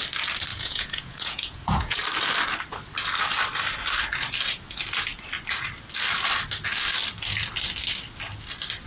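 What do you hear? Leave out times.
Plastic piping bag crinkling and rustling in the hands as soft choux pastry dough is pushed into it with a silicone spatula.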